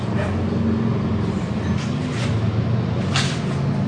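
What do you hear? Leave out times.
Motorcycle engine noise at a race paddock: a steady low rumble.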